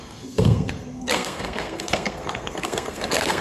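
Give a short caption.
Frozen smoothie-blend fruit tipped from a plastic bag into a blender jar: pieces knocking and thudding into the jar in a few separate bursts, with the bag crinkling.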